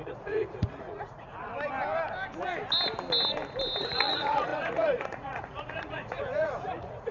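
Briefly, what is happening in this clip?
Players and spectators shouting and calling across a Gaelic football pitch.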